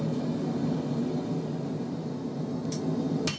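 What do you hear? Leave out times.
Hand hammer striking a hot XC75 steel knife blade on an anvil, in short clusters of quick blows spread through, several leaving a high metallic ring. Under it the forge runs with a steady roar.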